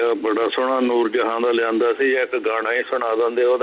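A man's voice coming in over a telephone line, thin and narrow-band with the lows and highs cut off, held on long pitched notes.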